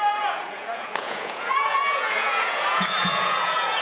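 A starting pistol fires once about a second in, a single sharp crack that starts the race. Spectators then shout and cheer.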